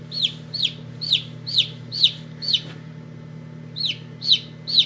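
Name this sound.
chick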